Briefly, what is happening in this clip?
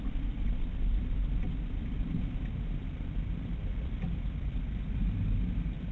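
Mitsubishi ASX rolling slowly at low speed, a steady low engine and road rumble heard inside the cabin.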